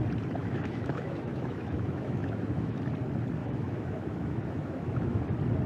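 Steady, low rumbling wind noise on an outdoor microphone, with a few faint high ticks about a second in.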